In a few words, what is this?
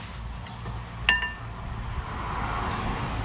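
brake caliper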